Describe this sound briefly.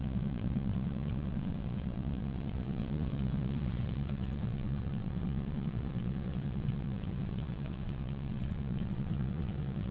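Rain pattering on a moving vehicle's roof and windshield in many small ticks, over the steady low rumble of the engine and tyres on the wet road, heard from inside the cabin.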